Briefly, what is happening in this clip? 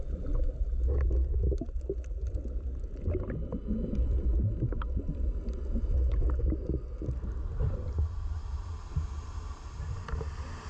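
Camera held in and under water: a muffled low rumble with gurgling and scattered splashes.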